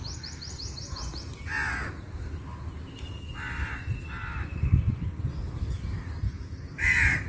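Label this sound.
crow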